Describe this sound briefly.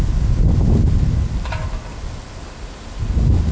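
Wind buffeting the microphone.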